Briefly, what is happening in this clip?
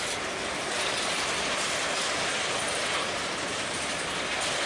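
Empty grain hopper cars of a freight train rolling past at trackside: a steady rumble and rattle of steel wheels and car bodies, with the wheels clicking over rail joints.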